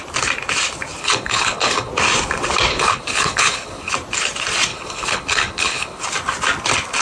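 Deck of tarot cards being shuffled by hand: faint, irregular soft flicks and snaps of cards, with one sharper snap about three seconds in.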